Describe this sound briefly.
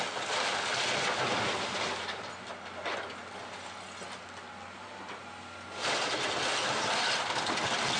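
Excavator demolishing a wood-framed building: timber, roofing and siding cracking, splintering and crashing down in several heavy loud stretches, over the steady hum of the machine's engine.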